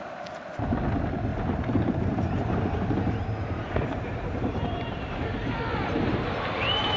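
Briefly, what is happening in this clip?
A football kicked hard.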